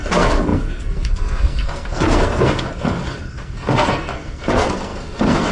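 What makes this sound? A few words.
footsteps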